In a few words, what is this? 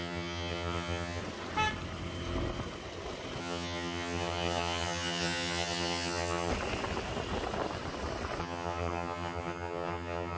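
car horn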